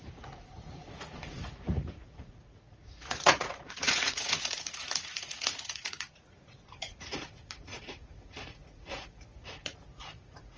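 Plastic chip bag crinkling loudly as it is opened and rummaged for about three seconds, after a soft thump of someone settling onto a couch; then crisp, irregular crunches of tortilla chips being chewed.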